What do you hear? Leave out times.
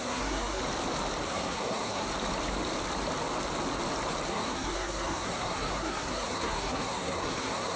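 Shallow stream flowing over and around stones, a steady babble of running water.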